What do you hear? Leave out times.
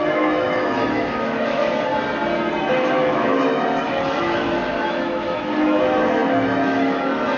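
Church bells ringing changes: many bells sounding in continuous overlapping rounds.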